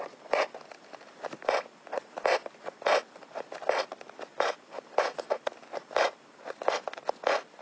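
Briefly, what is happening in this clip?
Hand embroidery.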